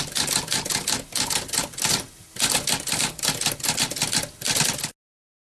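Typewriter typing: keys struck in quick succession, several a second, with a short pause a little over one and a half seconds in. The typing stops about four and a half seconds in.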